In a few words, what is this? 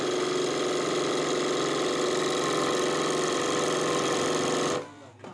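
sewing machine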